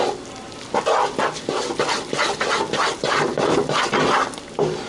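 Wooden spoon stirring thick, floury dough in a large pot, a run of short, uneven scraping strokes that begins about a second in.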